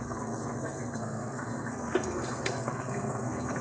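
Tomato-and-spice kabsa broth boiling in a pan, a steady bubbling hiss, with a couple of light clicks a little after halfway through.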